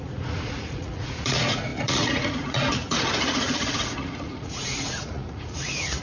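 Hands handling a braided rope, clear plastic tubing and a wire clip: a few sharp knocks in the first half, then bursts of scraping and rustling.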